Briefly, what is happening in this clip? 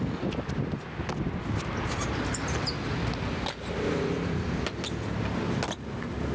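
Steady road-traffic noise with scattered sharp knocks throughout.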